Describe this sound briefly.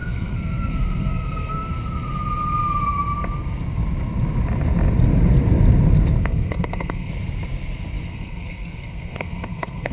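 Wind rushing over a camera mounted on a flying kite.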